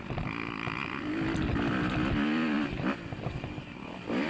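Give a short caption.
Motocross bike engine revving up and easing off again and again as it is ridden around a dirt track, the pitch rising and falling with the throttle.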